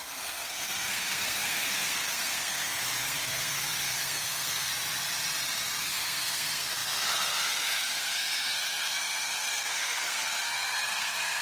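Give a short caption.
Boiler blowdown on an 1899 Locomobile steam carriage: about 200 pounds of steam blasting out through the opened blowdown valve as a loud, steady hiss.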